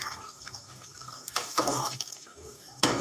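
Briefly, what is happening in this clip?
A metal spoon stirring rice cooking in watery curry in an aluminium pot, with the liquid sloshing and several sharp knocks of the spoon against the pot.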